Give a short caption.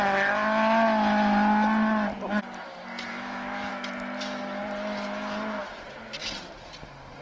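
Rally cars' engines revving hard on a snowy stage as two cars approach and pass in turn, the engine pitch stepping up and down through gear changes.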